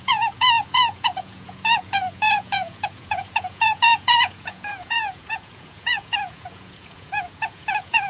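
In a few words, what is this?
animal call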